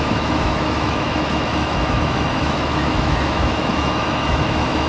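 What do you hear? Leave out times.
Steady cabin noise of an Airbus A320 airliner: an even rush of jet engines and airflow with a few constant tones, unchanging throughout.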